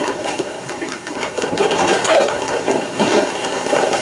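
Soft plastic rustling and crinkling as a clear plastic pouch full of small doll accessories is handled, with a short louder rustle about two seconds in.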